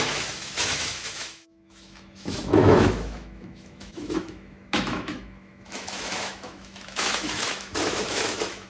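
Plastic carrier bag and instant-noodle packets rustling while white plastic storage boxes are moved and knocked about on a kitchen counter, with a loud thump about three seconds in and a sharper knock a couple of seconds later.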